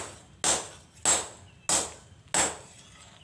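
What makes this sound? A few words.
hammer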